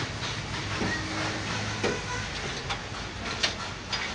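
Car workshop background noise: scattered, irregular metallic clicks and knocks over a low steady hum.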